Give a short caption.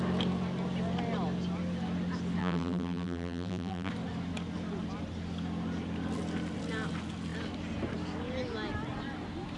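A steady, low motor hum that shifts in pitch a few times, with faint voices talking behind it.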